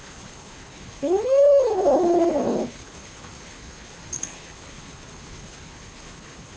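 A cat's single drawn-out yowl at an unfamiliar cat. It lasts under two seconds, rises then falls in pitch, and ends lower and rougher.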